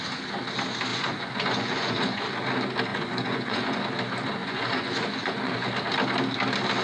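Rain and graupel striking a window pane: a steady hiss with many sharp ticks scattered through it, densest toward the end.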